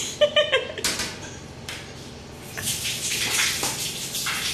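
Shower water spraying and splashing in a small tiled stall, swelling about three seconds in. A brief voice sound near the start.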